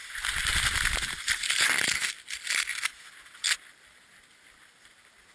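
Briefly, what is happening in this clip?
Deep snow brushing and crunching against a sled dog's harness-mounted camera as the dog plunges through it breaking trail, in three loud bursts.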